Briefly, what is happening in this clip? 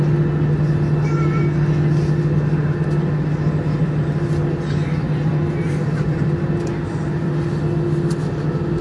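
Cabin noise inside an Airbus A320 taxiing, its jet engines at taxi power: a steady drone with a strong low hum and a fainter higher tone that comes and goes.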